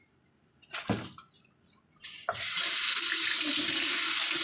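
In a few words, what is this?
water tap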